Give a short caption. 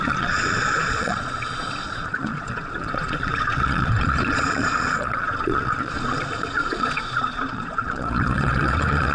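Scuba diver breathing through a regulator underwater.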